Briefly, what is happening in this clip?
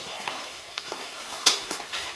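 Irregular light knocks and clicks from a group moving about in a cave.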